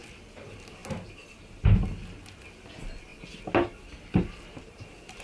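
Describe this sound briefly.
Wooden rolling pin rolled over a slab of air-dry clay on a wooden board, with several scattered wooden knocks.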